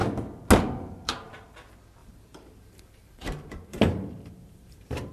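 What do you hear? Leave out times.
Cooker top panel being set back into place by hand: a series of clunks and knocks as it is lowered and shifted on the oven body.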